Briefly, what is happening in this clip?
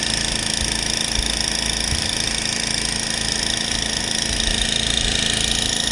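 Two-stage snowblower's engine running steadily under load as it drives through deep snow, with a constant high hiss over the engine's even low pulse.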